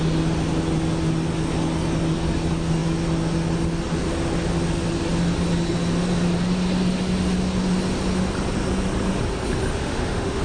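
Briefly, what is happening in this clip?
Steady jet whine and rumble from an Airbus A320neo airliner during pushback.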